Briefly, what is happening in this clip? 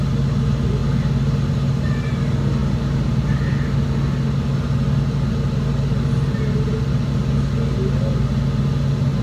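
Steady low mechanical hum, unchanging throughout.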